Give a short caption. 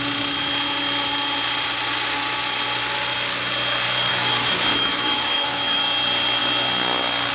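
Electric radio-controlled scale Robinson R22 helicopter, built on Logo 600 mechanics, hovering and manoeuvring low.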